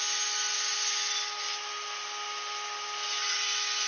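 Bandsaw running with a steady, faint whine as its blade cuts a notch into a pressure-treated board.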